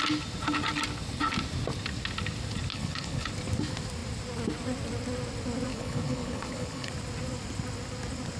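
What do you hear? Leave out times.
Campfire of sticks and bamboo shoots crackling.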